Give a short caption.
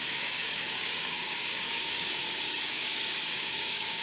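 Sawmill running with a steady hissing noise.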